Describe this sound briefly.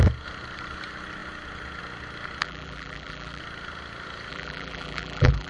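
The small engine of a motorized wooden longboat runs steadily at speed on a river, with spray splashing over the bow.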